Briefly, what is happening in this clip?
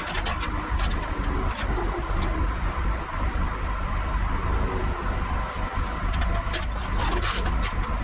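CAT 938G wheel loader's diesel engine idling steadily, heard from inside the cab, with scattered sharp metallic clicks and clinks over it.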